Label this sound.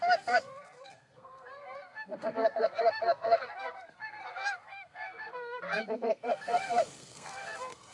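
goose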